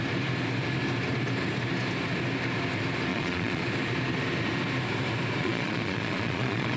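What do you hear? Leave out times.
Tractor engine running at steady revs, heard from inside the cab while driving with a loaded trailer behind: a constant low drone with an even hiss over it.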